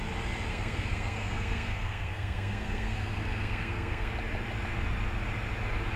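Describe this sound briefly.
Outdoor ambience: a steady low rumble with hiss, and a faint droning hum that wavers slowly in pitch like distant engine noise.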